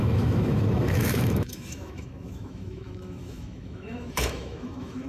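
Loud low rumbling background noise that cuts off abruptly about one and a half seconds in. After it, quieter shop background with a sharp clack about four seconds in and two lighter knocks near the end, from drink cans being handled and taken off a shelf.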